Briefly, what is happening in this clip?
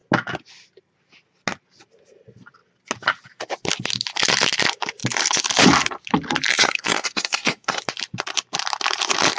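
A few faint clicks of cards being handled.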